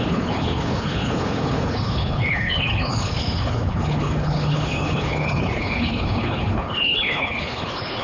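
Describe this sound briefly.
Several small birds calling: short high chirps and down-slurred notes in scattered clusters over a steady background hiss.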